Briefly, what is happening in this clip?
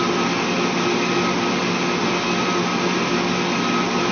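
Laser engraver running as it engraves a skateboard deck: a steady whirring hum with a few held tones.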